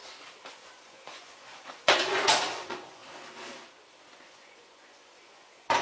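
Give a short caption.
Samsung WF8804RPA front-loading washing machine's drum slowly tumbling a load during the heating phase of a 95° wash, with clacks and clatter as the laundry turns over.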